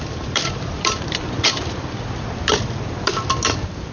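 A long knife chopping dry branches: about eight sharp cracks, roughly every half second at first, then a pause and a quick cluster near the end.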